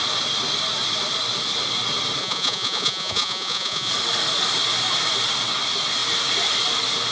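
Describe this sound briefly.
Vertical sawmill band saw ripping lengthwise through a large squared log: a steady, high-pitched hissing whine of the blade cutting wood.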